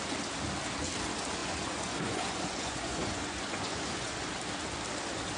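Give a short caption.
Steady rain falling during a thunderstorm.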